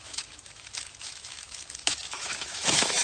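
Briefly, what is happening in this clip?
Dry leaves and twigs rustling and crackling as someone moves through brush close by.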